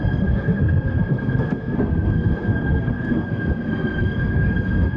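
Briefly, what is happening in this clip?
Interregio passenger train's wheels running on the track, heard from the coach, with sharp clicks over rail joints and points as it rolls into the station.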